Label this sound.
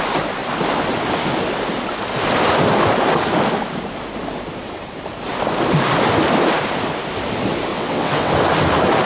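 sea waves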